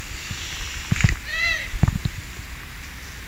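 A domestic cat gives one short, faint meow about one and a half seconds in, its pitch rising then falling, amid a few soft low thumps.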